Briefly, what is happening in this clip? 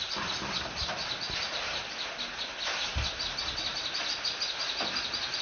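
Common tailorbird calling.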